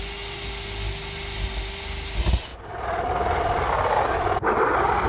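Cordless drill running steadily as it bores a pilot hole through wooden wall boards. About two and a half seconds in it changes to a hole saw on a cordless drill cutting through wooden siding, a louder, rougher cutting sound that stops abruptly near the end.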